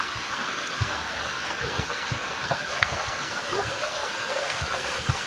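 Running water in a stream or paddy channel, a steady trickling rush, with a few soft low thumps scattered through it.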